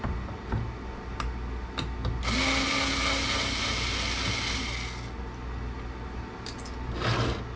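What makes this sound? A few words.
cordless screwdriver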